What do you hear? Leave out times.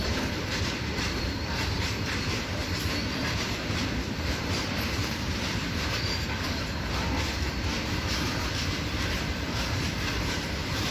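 Loaded freight train of open box wagons rolling past: a steady rumble of wheels on rail, with rapid irregular clicks and knocks as the wheels cross the rail joints.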